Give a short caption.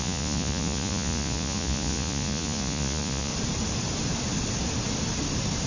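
Steady rush of fast-flowing water.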